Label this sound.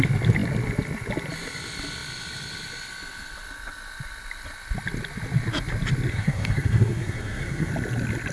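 underwater water noise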